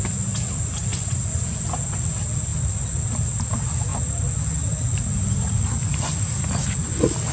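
Steady high-pitched insect drone over a low steady rumble, with scattered faint clicks and one brief louder sound near the end.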